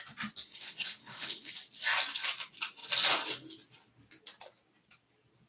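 Foil trading-card pack wrapper crinkling and tearing as a pack is pulled from the box and ripped open, in several rustling bursts, the loudest about one and a half and two and a half seconds in. A few light clicks of cards being handled follow.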